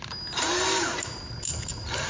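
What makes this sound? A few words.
cordless drill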